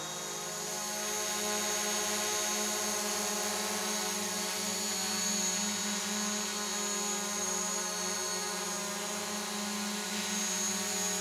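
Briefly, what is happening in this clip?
DJI Mavic Pro quadcopter flying close by, its four motors and propellers giving a steady, many-toned buzzing whine.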